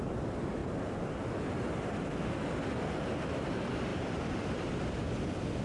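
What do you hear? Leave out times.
Ocean surf breaking and washing up a sandy beach, a continuous rush that swells and eases, with wind buffeting the microphone.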